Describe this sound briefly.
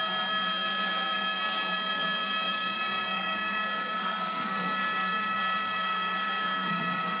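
Steady helicopter cabin noise picked up through a news helicopter's open intercom microphone: several unchanging high whining tones over a low hum and hiss.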